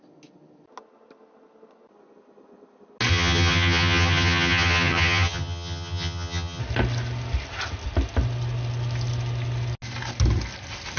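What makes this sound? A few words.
syrup sizzling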